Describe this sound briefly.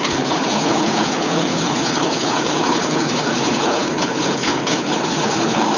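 QTP1800F-L automatic pallet wrapping machine running, its turntable rotating the load as stretch film is wound on, giving a steady mechanical rattling hum.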